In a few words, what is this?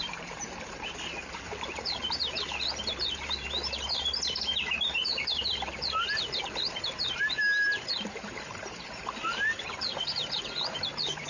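white-eye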